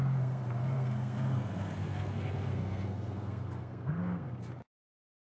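Off-road race truck's engine running hard at a steady pitch, growing fainter as the truck speeds away; a brief rise in pitch about four seconds in, then the sound cuts off suddenly for about a second near the end.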